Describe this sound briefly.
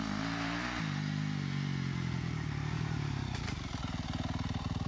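A 2021 Yamaha YZ250F dirt bike ridden hard. Its 250cc single-cylinder four-stroke engine revs up and drops back over and over as the throttle is opened and closed.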